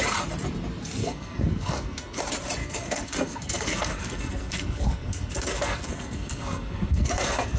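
English bulldog working a step-on paw-pedal water fountain and biting at the spurting water: a run of irregular clacks and splashes.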